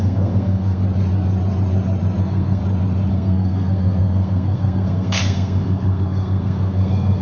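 Steady low hum, with one short sharp hiss about five seconds in.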